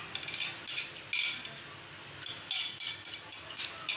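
Metal tongs clinking and scraping irregularly against a metal frying pan as spaghetti is tossed.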